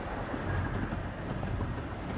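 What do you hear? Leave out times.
Amusement-park train rolling along its track, heard from on board: a steady rumble of wheels on rail.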